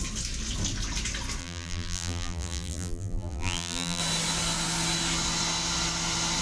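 Train lavatory sink faucet running water for about three seconds, then a built-in hand dryer starts: a quick rising whine that settles into a steady high blower whine over a low hum and rushing air, beginning to wind down at the very end.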